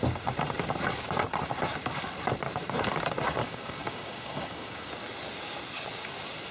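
Close handling noise: a quick, irregular run of clicks, knocks and crackles for about four seconds, fading out before the end and leaving a steady faint background.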